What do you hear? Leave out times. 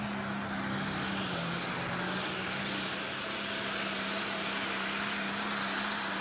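A pulling tractor's diesel engine running flat out under load as it drags the weight sled, a loud steady drone holding one pitch.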